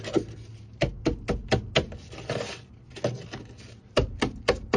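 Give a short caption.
Screwdriver tip scraping and chipping brittle old coating off a car's steel floor pan.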